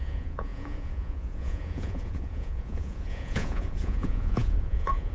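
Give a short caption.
Light knocks and clicks of old and new car engine mounts being handled and held against each other, a handful spread out.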